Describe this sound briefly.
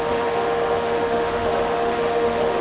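Steady electrical hum and fan noise from racked radio broadcast equipment and its cooling, made of several hum tones over a noise bed.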